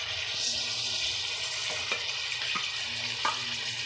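Raw chicken and oil sizzling in an aluminium pot, a steady watery hiss, with a few light clinks of metal on the pot as crushed chilli, salt and turmeric are tipped in.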